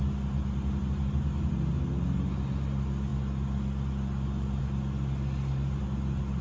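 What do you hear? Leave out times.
Steady low machine hum with several steady low tones under it, even in level throughout.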